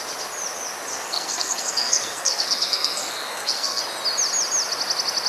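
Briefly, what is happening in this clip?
A small songbird singing high, rapid trills and twittering phrases in several bursts over a faint steady hiss.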